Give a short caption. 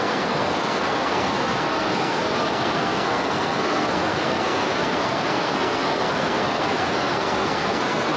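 A steady, unbroken rushing noise at an even level, with no calls, knocks or other events standing out of it.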